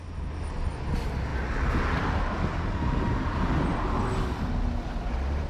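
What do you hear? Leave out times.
Road traffic: a steady low rumble of idling and moving vehicle engines.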